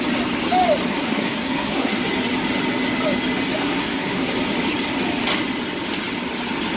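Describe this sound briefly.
A fire truck's engine running steadily: a constant drone with a faint steady hum, and faint voices in the distance.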